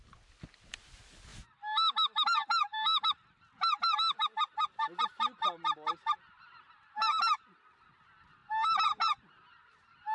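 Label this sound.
goose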